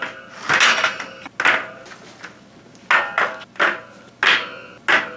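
Parts of a stacking shoe rack being set down and fitted together on a tile floor: a run of sharp clacks, each with a brief ring, roughly one a second.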